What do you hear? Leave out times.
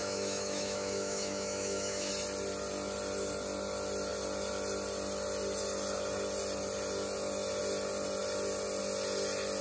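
Electric pressure washer running steadily: the pump motor hums while the lance sprays a jet of water onto a muddy cycling skinsuit on concrete.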